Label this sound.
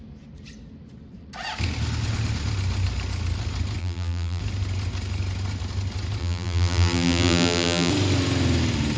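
motorcycle engine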